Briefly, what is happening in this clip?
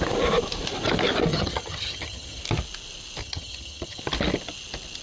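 Handling noise from a cardboard toy box and its packaging: scattered light taps, clicks and rustles.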